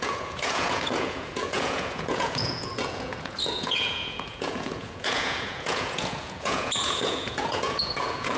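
Badminton rally: sharp racket-on-shuttlecock hits coming about once a second, with short high squeaks of court shoes on the wooden floor between them.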